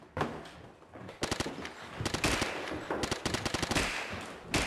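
Rapid automatic gunfire in long bursts, many shots close together. It starts about half a second in and grows denser and louder after about a second and a half.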